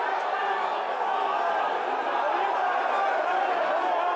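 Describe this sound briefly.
Football stadium crowd shouting and cheering after a goal, many voices at once with high shouts rising above them.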